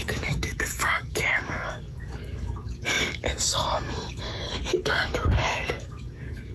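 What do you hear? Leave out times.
Hushed whispering, broken up by short scattered rustles.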